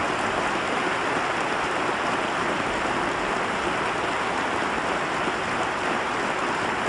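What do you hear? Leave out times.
Large crowd applauding in a long standing ovation, a dense, steady clapping that holds at one level throughout.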